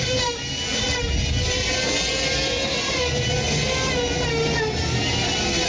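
Woodworking machinery running in a furniture workshop: a steady, slightly wavering machine whine over a loud hiss.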